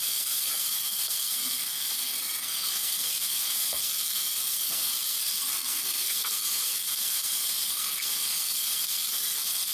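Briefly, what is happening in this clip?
Steady high-pitched hiss of sawmill machinery running, with a few faint clicks.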